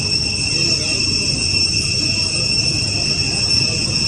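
Steady high-pitched drone of a forest insect chorus, holding two unbroken pitches, over a low background rumble.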